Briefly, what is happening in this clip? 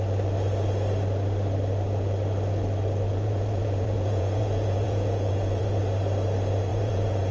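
ATR 72-500 turboprop's propellers and engines running steadily in flight, heard from inside the cockpit: a strong, even low propeller hum under a constant rushing drone.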